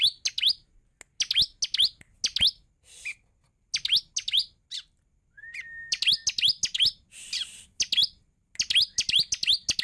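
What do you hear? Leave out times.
Bar-winged prinia (ciblek) singing: repeated short phrases of rapid high chirps with brief pauses between them, some phrases led by a lower short whistled note.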